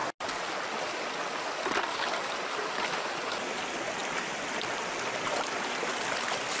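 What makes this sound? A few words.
stream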